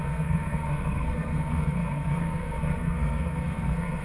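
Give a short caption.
Mercury 2.5 EFI two-stroke V6 racing outboard running hard, loud against the rush of water and wind.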